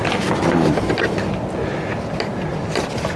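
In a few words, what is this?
handling noise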